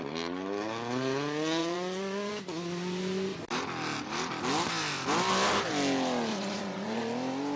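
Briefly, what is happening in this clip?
A run of rally car engines, among them historic Ford Escort and Porsche 911 rally cars, revving hard and dropping back again and again through gear changes and corners. The sound cuts abruptly from one car to the next several times.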